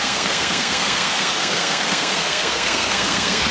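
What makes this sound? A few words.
waterfall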